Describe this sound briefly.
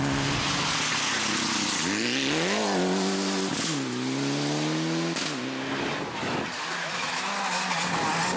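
Rally cars driven hard on a loose gravel stage, engines revving up and dropping back again and again through the gears.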